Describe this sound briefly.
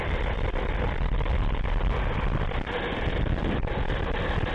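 Wind buffeting the microphone over the rolling noise of a drift trike's wheels on asphalt at speed.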